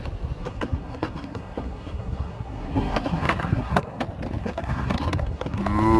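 Skateboard wheels rolling with a steady rumble over paving slabs and brick, with the sharp clack of the tail popping about three and a half seconds in and the board landing about half a second later on a frontside 180. A short pitched sound comes near the end.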